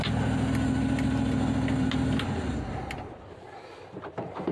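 A 1987 Bayliner 3218's Chevy gasoline inboard engines idling steadily, then shut off about two and a half seconds in and running down to quiet. A few light clicks follow near the end.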